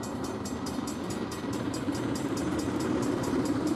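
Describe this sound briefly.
Steam locomotive Jb 1236 and its train pass close by at speed, growing louder.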